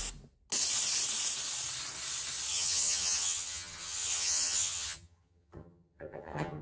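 Steam cleaner jet hissing onto a leather boot's welt and sole edge, cleaning it. It starts suddenly about half a second in, runs evenly for about four and a half seconds and cuts off suddenly.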